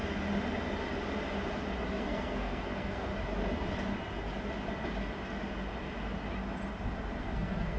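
Diesel-hauled freight train running past, a steady rumble of locomotive and wagons on the rails with a faint high whine, easing slightly about halfway through.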